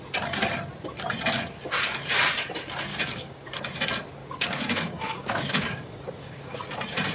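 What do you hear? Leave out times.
Biscuit-cutting machine running, cutting dough onto steel baking trays: rapid, irregular metallic clattering and clinking over a steady low motor hum.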